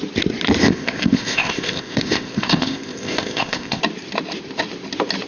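Irregular small clicks and knocks of a wrench and metal parts being handled while the engine's oil screen is unscrewed and pulled out.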